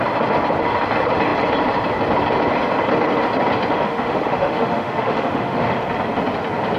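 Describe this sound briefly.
Limited express Yakumo electric train running past, its wheels clacking over the rail joints.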